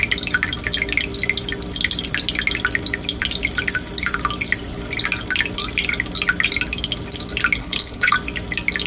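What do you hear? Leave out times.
Water trickling and dripping into an aquarium: a dense, unbroken patter of small drips, with a faint steady hum underneath.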